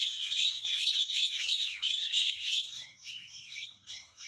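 Javan myna singing: a fast, dense run of chattering chirps and whistled notes that thins out after about three seconds into spaced, repeated high peeps.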